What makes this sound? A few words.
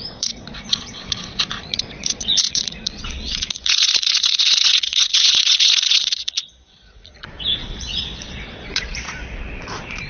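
beads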